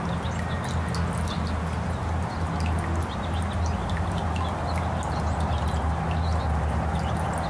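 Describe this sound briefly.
Bird-bath fountain jet splashing water onto the bowl's stones: a steady trickle and splash with many small drips.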